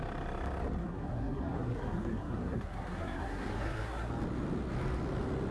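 Paramotor engine running steadily in flight, heard from the pilot's seat, its pitch holding even throughout.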